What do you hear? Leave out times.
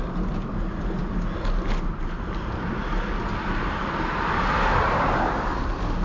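Steady wind rumble and road noise on the microphone of a camera carried by a cyclist riding a climb.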